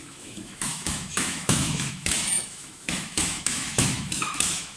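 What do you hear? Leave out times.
Boxing gloves striking focus mitts, a series of sharp slaps in quick clusters of two or three as punch combinations land, from two pairs hitting at once.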